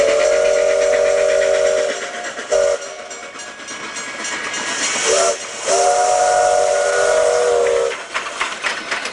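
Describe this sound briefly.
Durango & Silverton narrow-gauge K-28 steam locomotive blowing its chime whistle, several tones at once: a long blast, a brief toot, another brief toot.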